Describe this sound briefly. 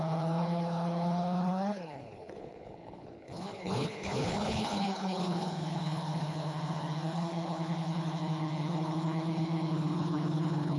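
Two-stroke chainsaws cutting through a log at full throttle, the engine note held steady under load.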